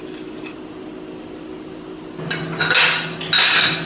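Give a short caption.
Glassware and dishes clinking and knocking on a kitchen counter as an iced drink is put together.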